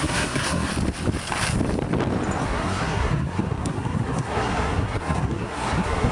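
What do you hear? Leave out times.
Wind buffeting the camera's microphone: a loud, gusting rumble with no steady tone.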